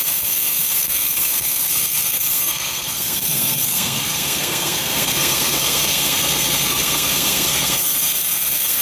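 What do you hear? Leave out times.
Homemade bandsaw sawmill running steadily with its engine.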